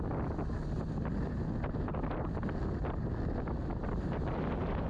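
Wind buffeting the microphone on the open deck of a moving ferry, in constant gusts over a low steady rumble from the boat.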